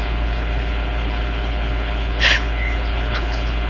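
Steady electrical mains hum from the microphone and sound-system chain: a low buzz with a ladder of evenly spaced overtones, unchanging throughout. A brief faint sound rises over it about two and a half seconds in.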